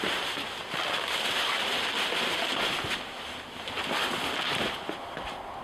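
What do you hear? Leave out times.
Rustling and crinkling of a sleeping bag being handled and spread out over a foam mat, with scuffs and knocks of footsteps on wooden decking.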